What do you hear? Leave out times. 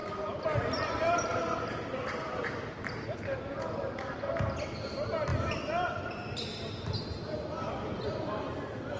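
A basketball bouncing on a hardwood gym floor in scattered knocks, with players' and spectators' voices echoing in the large gym.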